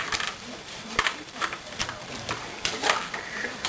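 Scattered light clicks and small knocks from a plastic airsoft rifle, a Double Eagle M85 G36C replica, being handled and turned over in the hands, about half a dozen in all.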